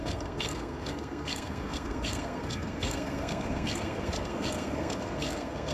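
Loud, steady low rumble with sharp mechanical-sounding ticks repeated a little more than once a second.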